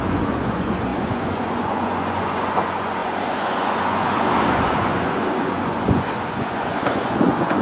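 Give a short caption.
Steady outdoor rush of road traffic noise.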